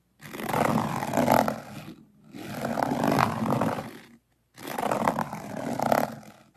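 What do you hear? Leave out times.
Diamond-painting pen scraped and tapped over the rows of faceted resin drills on a finished canvas.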